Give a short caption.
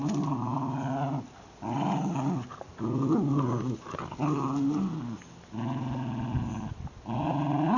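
Dogs growling in play while tugging a toy between them in a game of tug of war.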